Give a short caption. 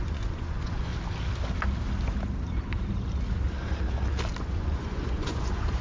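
Steady wind rumbling on the microphone, with a few faint, sharp clicks scattered through.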